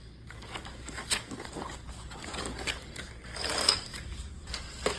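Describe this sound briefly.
Scattered light clicks and rustling of plastic Lego pieces being handled and pressed together.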